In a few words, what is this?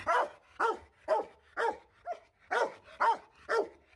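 dog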